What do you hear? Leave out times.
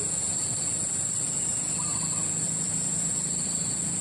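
Insects droning steadily in one high-pitched whine.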